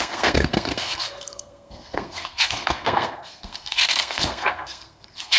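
Loose printed pages of a service manual being leafed through: dry paper rustles in several short bouts with brief pauses between.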